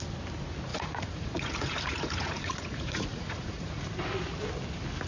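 Lime leaves being picked off a small tree: a few sharp snaps of stems breaking and a faint crackly rustle of leaves in the hand.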